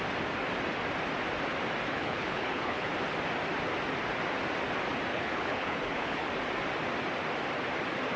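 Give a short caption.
Heavy rain pouring steadily during a thunderstorm.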